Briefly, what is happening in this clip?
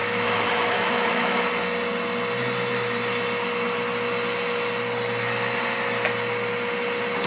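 Manual lathe running with its chuck spinning during single-point threading.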